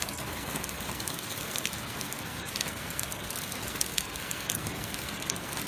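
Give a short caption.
Extremely heavy summer downpour.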